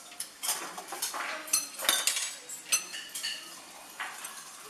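Metal knife and fork clinking and scraping on ceramic plates during eating, an irregular run of sharp clinks with brief high ringing, busiest about two seconds in.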